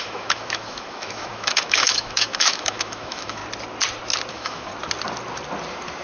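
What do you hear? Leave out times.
A string of sharp mechanical clicks and clacks from a Snow Wolf SV-98 spring airsoft sniper rifle being worked and fired: a few single clicks.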